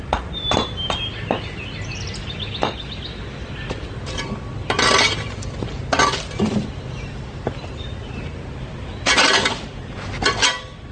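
A string of sharp knocks of tools striking wood. Then, from about four seconds in, several short bouts of scraping and tearing as a long-handled tool pries bark and rotten wood off a log.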